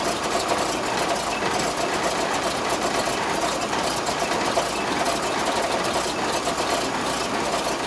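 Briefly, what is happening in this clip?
Truck engine idling with a fast, even clatter.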